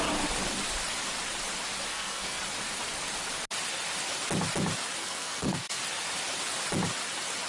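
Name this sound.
thunderstorm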